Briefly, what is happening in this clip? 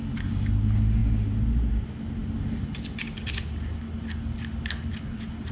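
Scattered light clicks and taps of small metal parts being handled and fitted on a quad's handlebar thumb-throttle housing.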